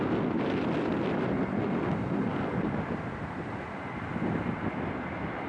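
Airbus A320 on final approach with gear down: a jet engine rumble mixed with wind buffeting the microphone, the gusts easing in the second half. A faint, steady high whine comes in about one and a half seconds in.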